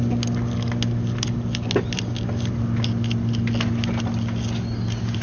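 Boat engine running with a steady hum. Scattered light clicks come from a fillet knife cutting into a triggerfish on a metal table.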